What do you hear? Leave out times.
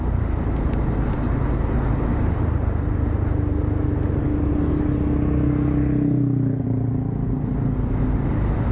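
Motorcycle ride heard from the rider's camera mic: the engine runs under steady wind and road rush.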